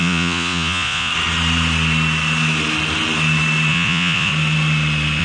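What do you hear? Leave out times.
Corded electric orbital sander running steadily against a fiberglass boat hull, sanding an epoxy fairing repair. A low motor hum sits under a steady high whine and the hiss of the pad on the surface, shifting slightly in level as the sander is pressed and moved.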